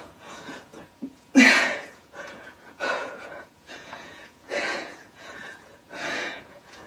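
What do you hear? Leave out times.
A woman breathing hard from exertion during a workout.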